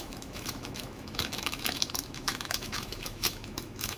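Foil trading-card booster-pack wrapper crinkling in the hands: a quiet run of irregular little crackles.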